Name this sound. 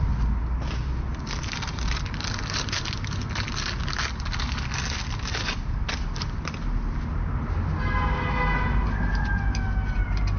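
brake caliper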